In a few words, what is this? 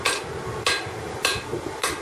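hammer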